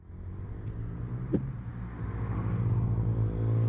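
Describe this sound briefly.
Engine of a motor vehicle passing on the road beside the bridge.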